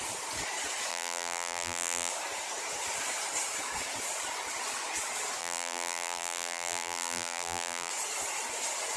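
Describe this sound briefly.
Heavy tropical rain pouring steadily onto a paved courtyard, a dense even hiss with scattered low knocks of drops landing close by.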